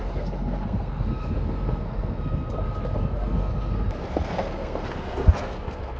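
Mitsubishi L200 pickup towing a caravan rolling slowly over a rough gravel track: a low, crackly rumble of tyres on stones and the running engine. About four seconds in it turns quieter, and a single thump follows near the end.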